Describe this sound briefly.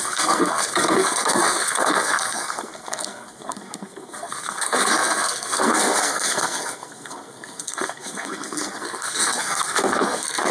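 Labrador retriever pawing and stepping in a shallow plastic kiddie pool, the water splashing and sloshing in irregular bursts with quieter lulls between them.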